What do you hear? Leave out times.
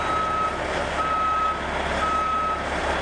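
Fire engines' reversing alarms beeping over the steady low running of a heavy truck engine.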